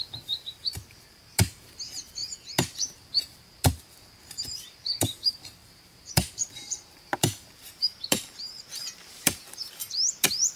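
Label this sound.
wood chopping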